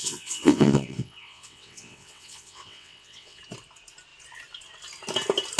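Water splashing in a pot in short noisy bursts near the start and again near the end, with a single knock about three and a half seconds in as a glass pot lid is handled.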